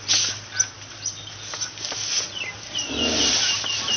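Small birds chirping, ending in a quick run of about eight short, evenly spaced chirps. A brief low sound comes under them about three seconds in.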